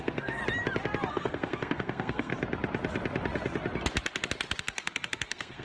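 Rapid automatic gunfire, a continuous train of shots. About four seconds in, a sharper, louder run of faster shots comes in for nearly two seconds, which the narrator takes for a second, closer gun firing at a faster rate rather than an echo.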